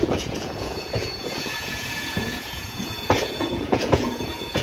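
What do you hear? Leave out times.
Chozhan Express wheels running over the track as the train pulls out, with irregular clacks over rail joints and thin, high wheel squeals at intervals.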